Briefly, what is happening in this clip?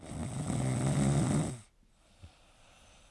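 A person snoring loudly.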